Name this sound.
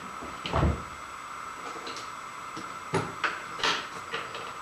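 machine tool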